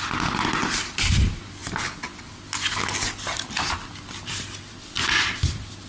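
Paper pages of a glossy magazine rustling in several bursts as it is leafed open and pressed flat by hand, ending with a soft thump near the end.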